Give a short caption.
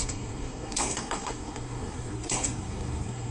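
Metal ladle clinking and scraping against the inside of a stainless-steel pressure cooker pot as cooked rice is stirred and fluffed, in scattered sharp clinks.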